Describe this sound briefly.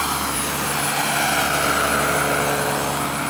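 Jakadofsky 5000 turbine-powered RC Chinook model helicopter flying, its turbine and twin 1.5 m tandem rotors running.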